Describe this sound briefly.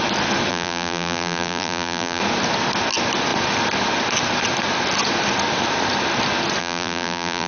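A ferret licking and lapping thinned food from a feeding syringe: small wet clicks and smacks, scattered through.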